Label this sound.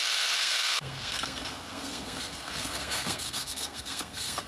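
metal rubbing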